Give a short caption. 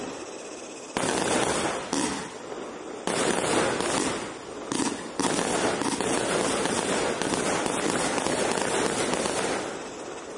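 A 200-shot compound firework cake with 20 mm tubes firing in quick succession.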